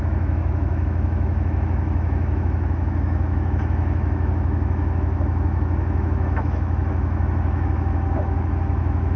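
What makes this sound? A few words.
diesel engine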